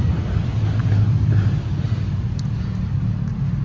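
Steady low rumble with no speech over it.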